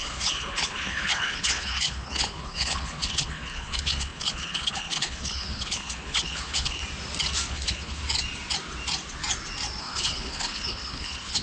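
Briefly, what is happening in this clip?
A raw potato being peeled by hand with a kitchen knife: a quick, irregular run of short scraping cuts as the blade shaves off the skin.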